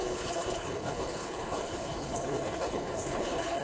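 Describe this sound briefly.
Interior of a Moha 220-series electric railcar running at speed, its nose-suspended (tsurikake) traction motors and gears whining with a steady tone over wheel and rail rumble.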